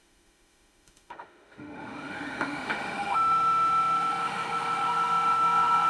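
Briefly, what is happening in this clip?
CNC milling machine spindle starting up and spinning up.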